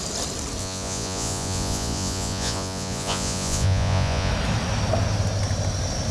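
Sliced onions sizzling in hot coconut oil in a frying pan, a steady hiss, with a few faint clicks. About three seconds in, the highest part of the hiss eases and a low steady rumble comes in under it.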